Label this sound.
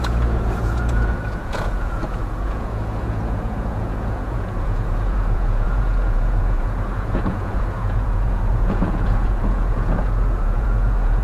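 siren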